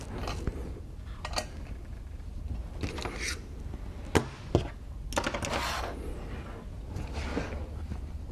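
Metal fittings being handled on a workbench: scattered clicks and knocks as the fill hose's threaded fitting is screwed onto an airgun regulator test sleeve, with a couple of short scraping rustles from the hose and hands.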